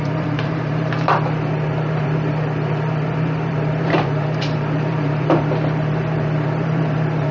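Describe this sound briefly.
A steady low electrical-sounding hum, with a few short knocks and clicks scattered through it.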